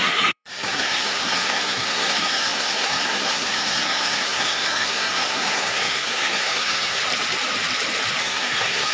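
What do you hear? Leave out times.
Small stream rushing and splashing over rocks, a steady wash of water.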